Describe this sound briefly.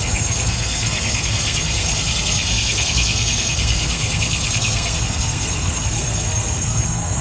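Male annual cicadas buzzing.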